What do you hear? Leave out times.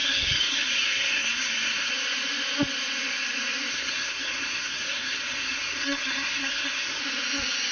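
Swarm of honey bees buzzing steadily around their hanging cluster, a continuous low hum.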